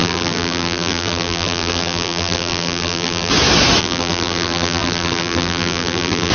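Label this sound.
waterfall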